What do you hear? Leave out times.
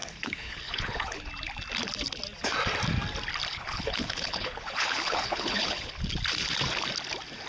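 Sea water sloshing and splashing around a waterproof camera held at the surface, with irregular slaps of small waves close to the microphone.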